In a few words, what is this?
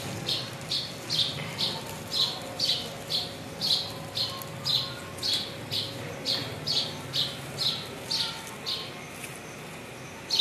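bird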